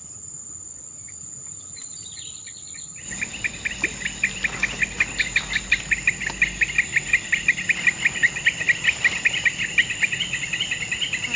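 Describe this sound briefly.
Insects calling.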